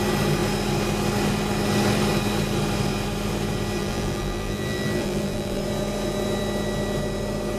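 Helicopter in flight, heard from inside the cabin: a steady engine and rotor noise with a few steady high tones running through it.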